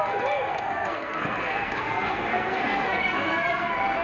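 Several voices shouting over one another in a large gym: coaches and spectators yelling to the wrestlers during the bout.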